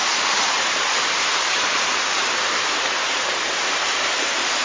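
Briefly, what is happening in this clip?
Steady hiss of city road traffic, with no distinct events.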